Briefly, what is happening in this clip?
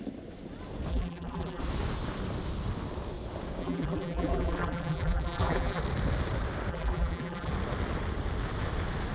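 Wind buffeting the microphone while riding downhill on a snowboard, mixed with the hiss of the board sliding over snow.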